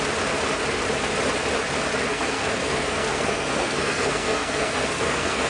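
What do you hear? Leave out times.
Shvetsov ASh-82T fourteen-cylinder twin-row radial engine of an Ilyushin Il-14T running steadily on the ground, its propeller turning.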